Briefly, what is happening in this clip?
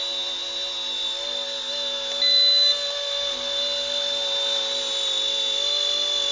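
RC ERA C190 micro helicopter's electric motors and rotors whining steadily as it hovers.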